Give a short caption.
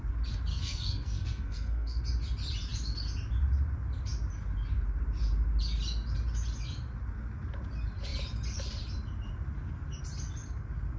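Lovebirds chirping: many short, high chirps in quick runs, over a steady low rumble.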